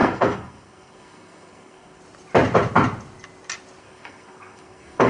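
Knocking on a door: three bouts of a few sharp knocks each, about two and a half seconds apart.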